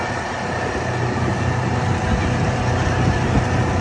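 Engine of an open jeep driving over beach sand, heard from on board: a steady low drone under a haze of wind and tyre noise.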